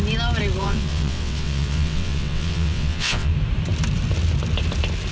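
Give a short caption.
Car cabin noise while driving on a wet road: a steady low rumble of engine and road noise.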